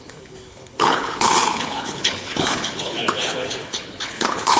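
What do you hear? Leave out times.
Frontenis rally: sharp cracks of the rubber ball struck by strung rackets and hitting the frontón wall, each with a short echo.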